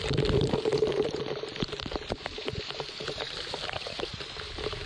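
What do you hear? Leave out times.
Waterfall pouring down onto a person and the camera, with continuous splashing and spattering of water, wet and close on the microphone.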